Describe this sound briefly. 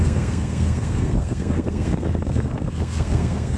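Motorized outrigger boat under way: wind buffeting the microphone over a steady low engine drone and water splashing along the hull.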